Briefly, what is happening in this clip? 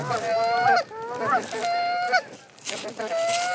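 Canada goose honking and clucking.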